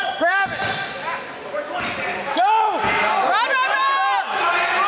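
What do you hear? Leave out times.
Game sounds of a high school basketball game in a gym: sneakers squeaking on the hardwood floor, the ball bouncing, and spectators' voices.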